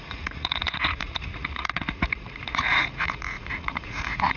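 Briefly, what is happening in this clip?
Motorcycle riding heard from the bike itself: a steady low engine and road rumble with wind on the microphone.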